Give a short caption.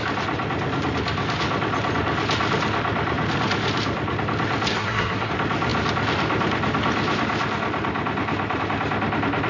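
Mechanically fed cement mixer running.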